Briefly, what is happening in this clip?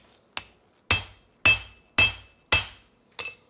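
Hand hammer striking red-hot steel on an anvil.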